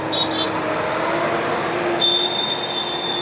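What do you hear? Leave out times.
Road traffic.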